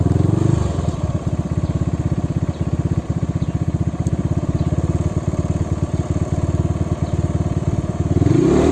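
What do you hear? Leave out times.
Motorcycle engine running while ridden, its pitch rising and falling as the throttle is opened and closed.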